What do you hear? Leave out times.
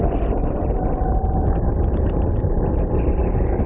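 Racing kart engine running hard, heard through the kart's onboard camera under a heavy, steady low rumble. The engine note falls and rises a little a couple of times as it comes off and back onto the throttle.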